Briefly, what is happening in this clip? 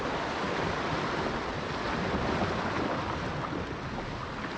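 Sea surf washing against a rocky shore, with wind on the microphone: a steady rushing noise.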